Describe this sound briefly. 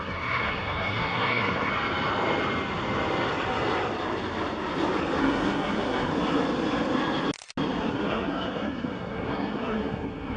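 Boeing 737-800's CFM56-7B turbofan engines at take-off thrust as the jet lifts off and climbs away.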